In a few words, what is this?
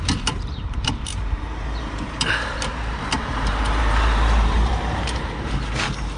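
traffic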